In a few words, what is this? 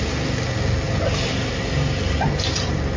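water pouring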